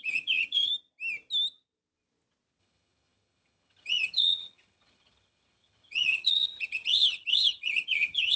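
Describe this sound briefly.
Orange-headed thrush singing in loud bursts of rapid, wavering whistled phrases, about five bursts separated by short silences.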